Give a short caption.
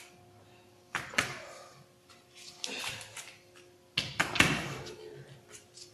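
Dull thuds of bare feet and hands landing on yoga mats over a wooden floor as students kick up into handstands, three of them.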